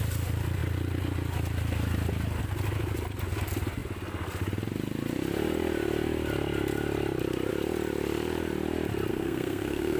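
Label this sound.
motorcycle engine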